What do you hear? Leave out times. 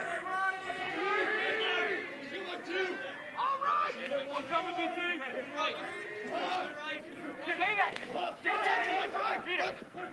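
Many voices shouting and calling out at once during live lacrosse play, overlapping throughout.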